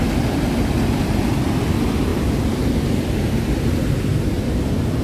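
Steady rushing roar of the Manavgat waterfall, a broad, low river cascade, with an even level.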